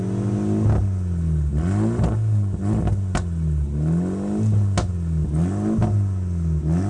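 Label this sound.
car engine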